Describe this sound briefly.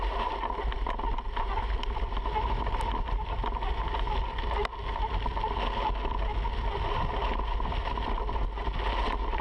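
Mountain bike coasting fast down a rough dirt trail: wind buffeting the handlebar-mounted camera's microphone and the bike rattling over bumps, with a steady high hum underneath and scattered sharp clicks.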